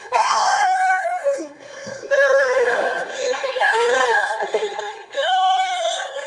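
Kids laughing hard and shrieking, in loud, high-pitched, drawn-out cries that swoop up and down in pitch.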